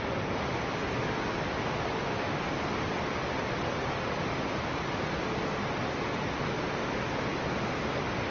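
Steady, even hiss of background noise with no ball strikes.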